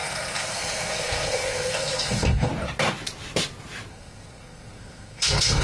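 Water running from a kitchen tap, stopping about two and a half seconds in. A few clicks and knocks follow, then a louder clatter of knocks near the end.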